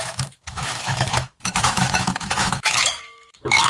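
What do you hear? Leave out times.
Kitchen prep sounds in short spells with gaps between them: a spatula stirring and tossing bread cubes in a pan, and scraping and clinking against a glass bowl while chocolate-coated cubes are mixed.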